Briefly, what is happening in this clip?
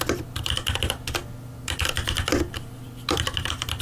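Typing on a Varmilo Summit mechanical keyboard.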